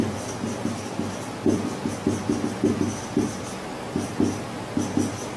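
Marker pen writing on a whiteboard: a quick, irregular string of short, faint strokes as characters are written.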